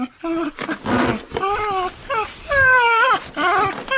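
A dog whining and whimpering: several drawn-out whines, each rising and then dropping in pitch.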